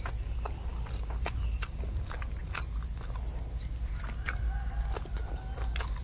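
Close-miked chewing and crunching of food in the mouth, with sharp crunching clicks at irregular intervals. A short rising chirp sounds twice in the background.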